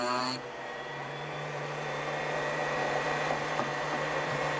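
Router in a router table running at full speed while a chamfer bit cuts the edges of a hard maple and walnut mallet head blank. A steady high whine about half a second in turns into a rougher, noisier rush over a constant low hum.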